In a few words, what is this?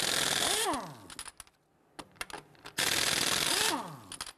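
impact wrench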